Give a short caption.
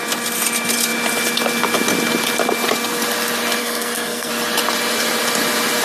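A cardboard speaker box being slit open and its cardboard packing handled: scattered sharp clicks and short scrapes.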